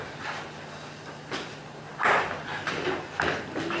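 A single sharp impact with a brief ring about two seconds in, followed by a few faint taps.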